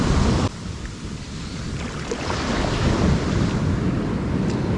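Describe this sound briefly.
Ocean surf breaking and washing up a sandy beach, with wind buffeting the microphone.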